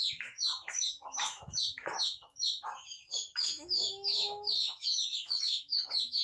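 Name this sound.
bird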